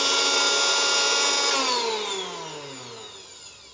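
Electric mixer-grinder motor running at a steady high whine while grinding dry-roasted whole spices in its small steel jar. It is switched off a little under two seconds in and winds down, its pitch and loudness falling away.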